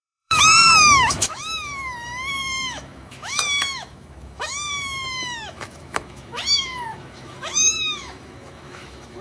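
A tabby kitten meowing about seven times in a row, high-pitched calls that rise and fall, the first the loudest.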